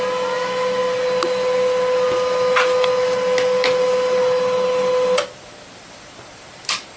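Colour inkjet printer running, a steady motor whine with a few light clicks, stopping about five seconds in; a single sharp click follows about a second and a half later.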